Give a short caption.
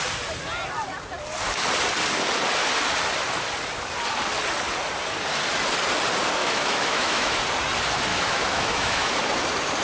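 Small waves breaking on a sandy shore.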